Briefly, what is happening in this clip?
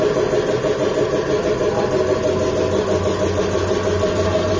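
Belt-driven electric air compressor running: the electric motor turns the pump on the receiver tank with a loud, steady hum.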